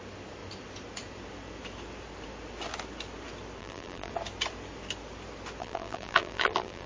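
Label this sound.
hand tools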